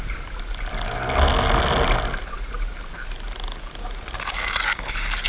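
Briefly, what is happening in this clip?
Muffled underwater sound picked up by a camera in its housing.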